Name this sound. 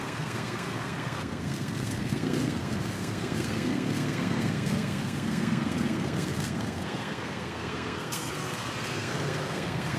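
traffic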